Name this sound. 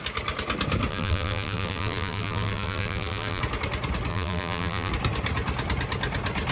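boat engine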